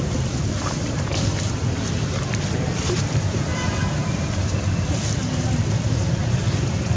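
Steady low rumble with a hiss of outdoor background noise, unchanging throughout.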